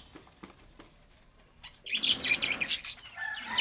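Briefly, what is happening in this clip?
A flock of budgerigars chattering and chirping in quick, busy bursts.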